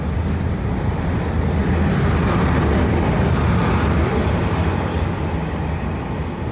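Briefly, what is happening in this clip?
Train hauled by DE15 diesel locomotives passing close by.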